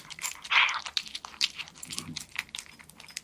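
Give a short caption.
A cat crunching dry kibble.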